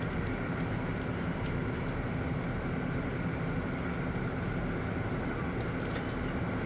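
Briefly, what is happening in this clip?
Running sound of a KiHa 85 series diesel limited express (Wide View Hida), heard from inside the passenger car: a steady rumble of wheels on rail with the engine drone held at a constant pitch.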